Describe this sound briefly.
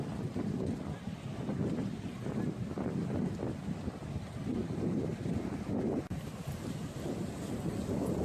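Wind buffeting the microphone in uneven gusts, over small lake waves washing against a rock breakwater.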